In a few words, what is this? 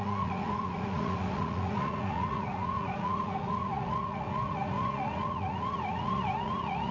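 ambulance siren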